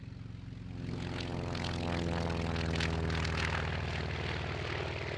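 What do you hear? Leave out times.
Douglas SBD Dauntless's nine-cylinder radial engine at takeoff power as the plane runs down the runway and lifts off.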